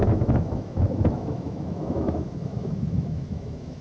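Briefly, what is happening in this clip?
Thunder.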